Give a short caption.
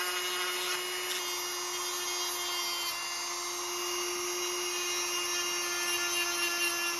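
Handheld rotary tool running at a steady high speed, a steady whine, its small bit grinding against the steel of a small knife blade being shaped.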